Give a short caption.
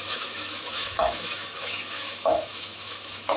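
Chicken mince frying in hot oil in a saucepan, a steady sizzle that slowly dies down.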